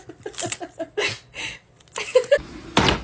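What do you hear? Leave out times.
A person laughing in quick repeated bursts.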